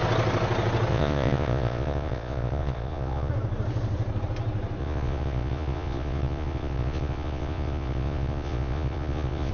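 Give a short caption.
Mercedes Actros 3236 K truck's V6 diesel idling steadily with an even, low drone.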